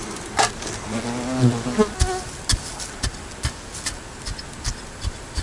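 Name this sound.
soil scraping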